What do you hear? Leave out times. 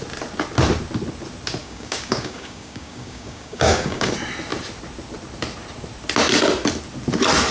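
Cardboard power-supply box being opened by hand.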